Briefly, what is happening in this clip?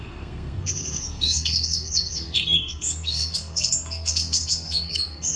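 Orange-headed thrush singing: two bouts of fast, varied high whistles and chirps.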